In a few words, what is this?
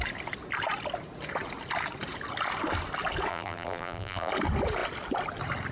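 wading footsteps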